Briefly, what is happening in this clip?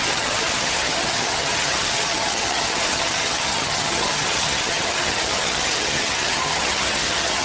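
Steady, even hiss like static, with no distinct clinks, knocks or rhythm standing out of it.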